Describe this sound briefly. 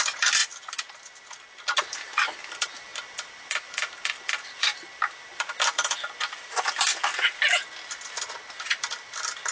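Scattered small metallic clicks, clinks and rattles as a mini milling machine's table and small hand tools are worked by hand, with a few sharper knocks.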